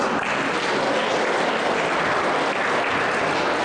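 An audience applauding steadily, a dense patter of many hands clapping in a large gym hall.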